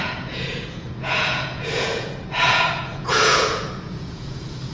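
A man breathing hard between reps of a heavy, high-rep barbell back squat set: about five quick, forceful breaths in the first few seconds, then quieter near the end.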